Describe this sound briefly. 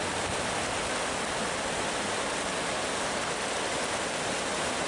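Barwon River in flood: fast, turbulent floodwater rushing steadily past, a loud, even sound of churning water.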